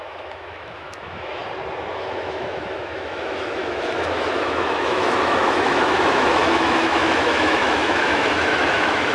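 Locomotive-hauled express passenger train running over a concrete railway viaduct: a steady rumble of wheels on rail that grows louder as the train draws nearer.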